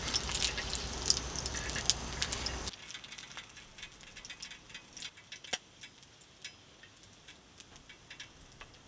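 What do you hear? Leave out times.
Kielbasa sausage and eggs frying on a hot griddle pan.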